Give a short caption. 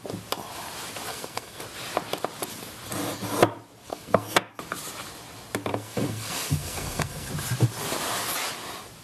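Wooden bench dogs being pushed up and slid in their holes in a wooden workbench top. They make a run of sharp wooden knocks and clicks with rubbing between them, broken by short pauses. The dogs are laminated ebony and walnut dowels.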